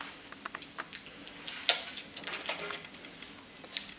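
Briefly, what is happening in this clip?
Golden retrievers licking and nuzzling a puppy.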